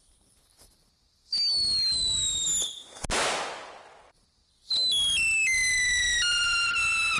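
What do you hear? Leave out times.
A jumbo Whistling Thunder firecracker wrapped in a paper roll going off. After a faint hiss, a shrill whistle falls in pitch and ends in a sharp bang.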